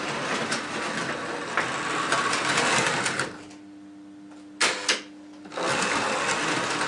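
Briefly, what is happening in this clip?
Tinplate 0 gauge electric model trains running on three-rail metal track: a whirring motor and wheels rattling on the rails.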